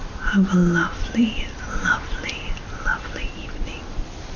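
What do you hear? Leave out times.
A woman whispering.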